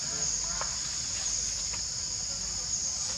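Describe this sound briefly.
Steady chorus of insects, a high shrill drone, with a few faint short chirps over it.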